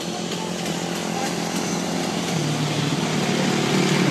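Dirt bike engines running on the track, the drone growing steadily louder from about halfway through as a bike approaches.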